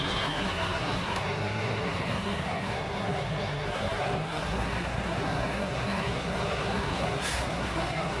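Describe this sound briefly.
Turbocharged diesel pickup engine at full throttle pulling a sled, its pitch wavering and rising in level as the truck digs down the track.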